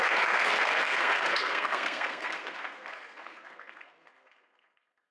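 Theatre audience applauding at the end of a play. The clapping fades away to silence over about four and a half seconds.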